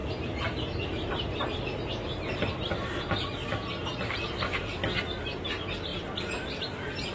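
Chicks peeping in short, frequent chirps as they feed with a hen, with occasional sharp pecking taps on wooden floorboards.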